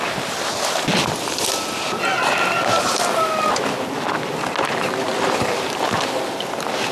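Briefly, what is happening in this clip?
Footsteps crunching on gravelly dirt, with leafy cut branches rustling and scraping as they are dragged along the ground and dropped onto a pile. Scattered short crunches and snaps run through it.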